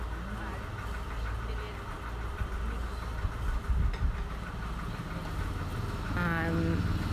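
A steady low mechanical hum, like a motor or engine running at idle. A woman's voice starts again about six seconds in.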